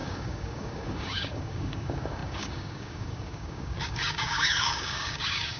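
Spinning reel's drag buzzing as a hooked black drum pulls line off, once briefly about half a second in and then for about two seconds near the end, over a steady low rumble.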